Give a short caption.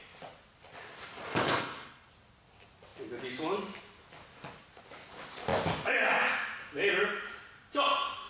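About four sharp snaps and thumps from a taekwondo form being performed in a dobok: the uniform cracking on strikes and blocks, and feet landing on the mat. Short bursts of a man's voice fall between them.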